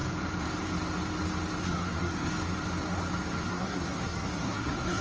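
Scania CN270UB city bus's diesel engine idling steadily while the bus stands still, heard from inside the passenger cabin. A faint, steady high whine runs over the low engine hum.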